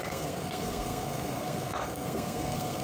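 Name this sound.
frying pan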